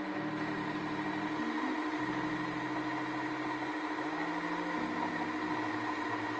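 Single-serve K-Cup coffee brewer running as it brews a medium cup: a steady machine hum, with lower tones stepping up and down in pitch every second or two.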